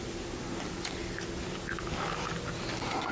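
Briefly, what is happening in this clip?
Light scattered clicks and rustles of slit clear plastic coverings and straps being slid off the steel arms of a bow press, over a faint steady hum.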